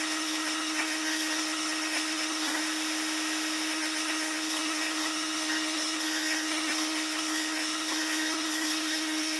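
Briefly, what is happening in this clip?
Homemade bee vacuum running steadily, a constant motor hum over rushing air, drawing honey bees off the comb through its smooth hose. The suction is set as soft as it will go.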